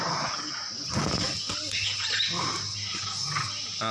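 Steady high-pitched drone of insects in the surrounding forest, with a few faint clicks about a second in and a brief faint call a little later.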